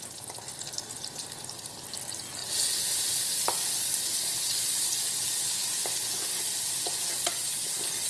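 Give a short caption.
Chopped garlic, onion and chili pepper sizzling in hot oil with fried sausage in a pressure cooker pot.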